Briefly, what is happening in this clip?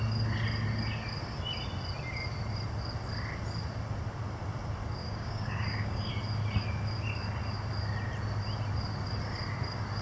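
Outdoor ambience: an insect trilling in fast, even pulses at a high pitch, with scattered short chirps and a steady low hum underneath.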